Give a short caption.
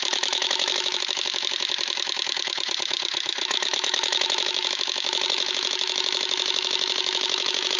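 Kirloskar Comet single-cylinder diesel pump-set engine running steadily with a fast, even chugging beat, on its first run after a rebuild with new piston rings and a new head gasket.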